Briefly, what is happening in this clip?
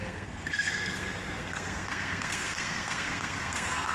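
Badminton doubles play in a hall.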